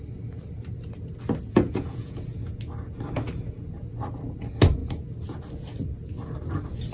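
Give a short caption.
Copper foil being burnished down around the edge of a glass piece: faint rubbing and scraping.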